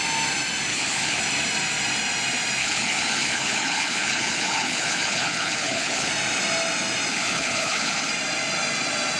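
Classic Mini's 1460 cc A-series engine and straight-cut 5-speed gearbox running hard on a rolling road, with a steady loud whine of engine, gears and rollers whose pitch eases slowly down.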